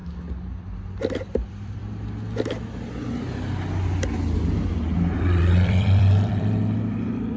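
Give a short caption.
Cars pulling away one after another, engines revving up and easing off, with a few short clicks.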